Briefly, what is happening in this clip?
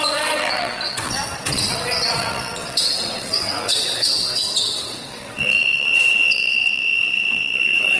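Basketball game in a gymnasium: a ball bouncing on the hardwood floor amid players' and spectators' shouting, echoing in the large hall.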